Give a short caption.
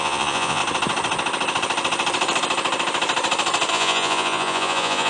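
Hand tractor's engine running steadily under load with a rapid, even chugging as it pulls a plow through rice-paddy stubble.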